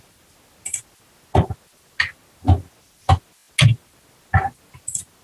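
A run of about eight soft clicks from a computer mouse, roughly one every two-thirds of a second.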